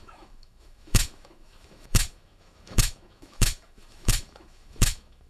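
Punches landing on a person pinned on a bed: seven sharp, loud hits, a second or less apart and coming a little faster toward the end.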